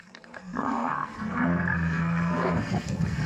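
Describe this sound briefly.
Cape buffalo bull bellowing in distress as lions drag it down, several long moaning calls with short pauses between them.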